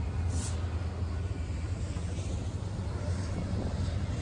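A passing train, a loud steady rumbling noise, with a brief high hiss about half a second in.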